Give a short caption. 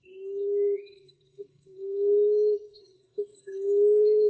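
Emerald dove calling.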